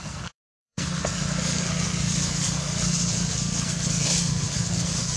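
Steady outdoor background noise, a low hum under an even hiss with a few faint rustling clicks, cutting out completely for about half a second shortly after the start.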